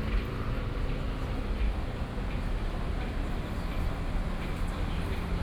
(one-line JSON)
{"title": "花蓮市民生里, Taiwan - soundwalk", "date": "2014-02-24 14:43:00", "description": "Traffic Sound, Through the different streets, Walking into the street markets and shops\nBinaural recordings\nZoom H4n+ Soundman OKM II", "latitude": "23.98", "longitude": "121.61", "timezone": "Asia/Taipei"}